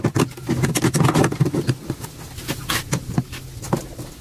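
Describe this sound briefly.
Plastic top housing and wiring of a washing machine being handled and fitted, with many irregular knocks, clicks and scrapes over a steady low hum.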